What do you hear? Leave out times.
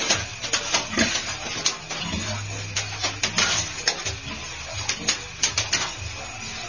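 Light clicks and taps of a small medicine vial and a plastic syringe being handled while a dose is drawn up, over a steady high-pitched whine and a low hum that comes and goes.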